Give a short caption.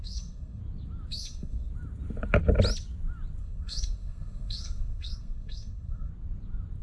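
Small birds chirping: repeated quick, sharp chirps, each falling in pitch.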